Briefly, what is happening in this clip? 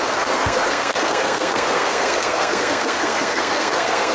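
Stream water rushing steadily through a breach in a beaver dam, with a few faint clicks of sticks.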